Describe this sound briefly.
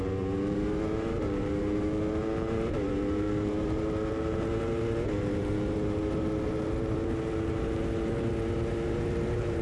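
Sport motorcycle at highway speed, heard from on the bike: heavy wind rush over the engine note.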